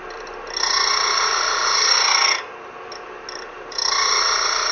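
Steel twist drill bit being sharpened on the abrasive disc of a 6-inch disc sander: two grinding passes of a second and a half to two seconds each as the bit is rolled across the disc to grind the point and its relief. The sander runs quieter between the passes.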